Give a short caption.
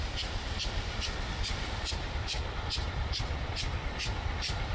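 Distant steam locomotive working towards the listener.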